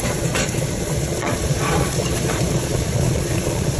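Sliced onions frying in oil in a nonstick pan, a steady sizzle, with two sharp knocks, the louder about one and a half seconds in.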